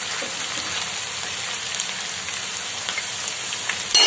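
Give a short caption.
Marinated chicken pieces frying in hot oil in a pan.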